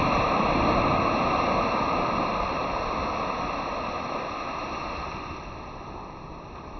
LAiguillon-sur-Mer, France - Like a child, listen to the sea into a shell
The sea, listened into a sea snail.